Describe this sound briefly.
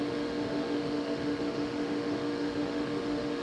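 Compaq ProLiant 3000 server running, its cooling fans giving a steady whir with a constant hum under it.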